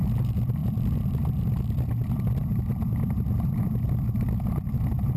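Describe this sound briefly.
Loud, steady wind rumble on the microphone of a bike-mounted action camera riding at race speed in a bunch of road cyclists.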